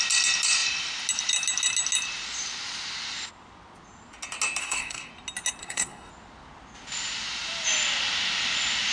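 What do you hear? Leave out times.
Metal gate latch flicked and rattled by hand, giving several bursts of sharp metallic clinks. It is heard through an Android phone's Sound Amplifier app, the background hiss stepping up and down in level as the boost settings change.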